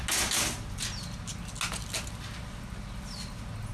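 Stiff welded-wire mesh being handled against a wooden cage frame: a loud rattling scrape early on, then a sharp click and a softer one a moment later, over a low steady hum.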